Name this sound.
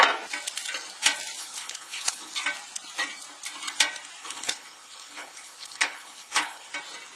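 frying food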